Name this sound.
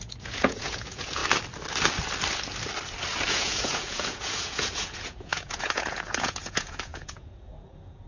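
plastic bag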